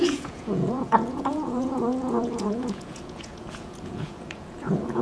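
Domestic cat making wavering, throaty murmurs while eating wet food from a saucer. The murmurs run for about two seconds, pause, and start again near the end. A short, louder steady tone sounds at the very start.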